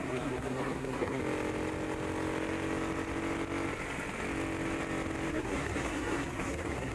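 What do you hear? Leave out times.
Racing go-kart engine running hard, its note climbing slowly under throttle.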